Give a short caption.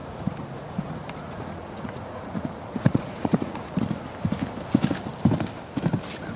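Hoofbeats of a Thoroughbred–Warmblood cross mare trotting and cantering loose over grass turf.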